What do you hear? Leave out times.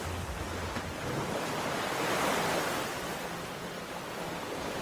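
Surf washing onto a sandy beach.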